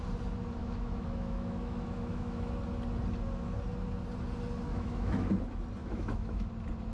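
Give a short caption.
Excavator's diesel engine and hydraulics running steadily, heard from inside the cab, with a steady whine over a low rumble as the arm swings the empty bucket.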